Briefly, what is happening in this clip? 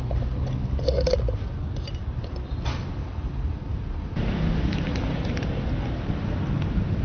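Cats eating close to the microphone: scattered small clicks of chewing and food against plastic dishes over a steady low rumble.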